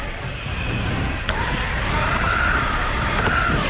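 Loud, steady low rumble of wind buffeting an action camera's microphone, with a faint high tone wavering in the background.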